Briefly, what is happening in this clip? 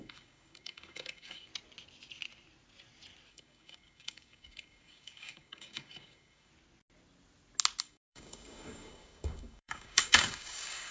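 Apple product boxes being unwrapped by hand: packaging tearing and crinkling, with sharp taps and knocks of boxes and devices handled on a table.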